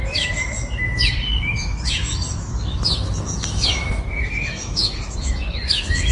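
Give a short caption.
Many small birds chirping and trilling together over an uneven low rumble.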